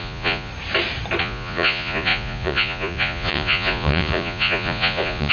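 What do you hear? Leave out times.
Antique Japanese Vessel-brand (帆船時計) spring-driven pendulum wall clock ticking: a faint, steady, even tick-tock from its escapement.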